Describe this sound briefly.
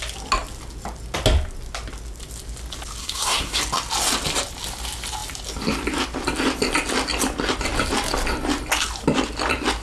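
Close-miked crunching and chewing of Cheetos-crusted fried chicken.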